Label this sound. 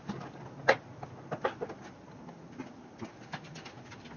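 plastic trim pins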